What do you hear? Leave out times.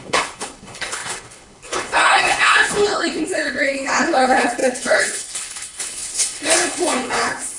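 A hockey card box and its foil-wrapped packs being opened by hand: a run of crinkles, rustles and short tearing sounds of cardboard and wrapper.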